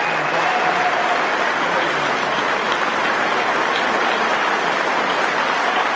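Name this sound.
audience applause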